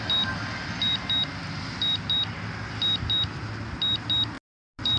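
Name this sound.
controller beep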